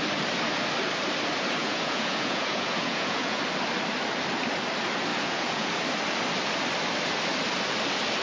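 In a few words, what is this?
waterfall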